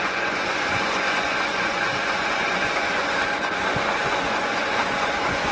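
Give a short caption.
Southern Pacific EMD GP9 diesel locomotives running at a steady speed, heard from a car pacing alongside. Their engine drone is mixed with steady wind and road noise.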